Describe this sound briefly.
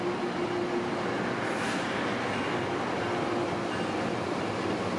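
Metrolink bilevel passenger cars rolling past along the platform: a continuous rumble of wheels on rail with a steady hum underneath, swelling softly a couple of times as trucks go by.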